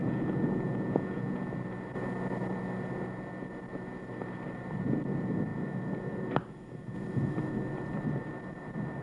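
Wind buffeting the microphone over a faint steady high whine, with one sharp click about two-thirds of the way through: a putter striking a golf ball.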